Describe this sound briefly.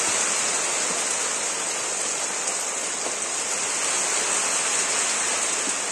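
Rain falling steadily, a constant hiss that does not let up.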